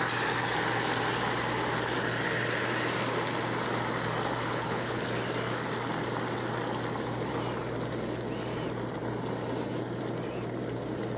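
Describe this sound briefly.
Beef gravy poured from a saucepan into a still-hot cast-iron Dutch oven, sizzling and hissing as it hits the hot iron and seared roast.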